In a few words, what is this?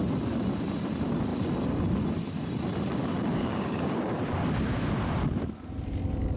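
car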